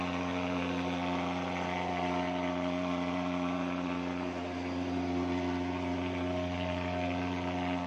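Portable pulse-jet thermal fogging machine running steadily while spraying insecticide fog, giving a continuous, even-pitched drone with many overtones.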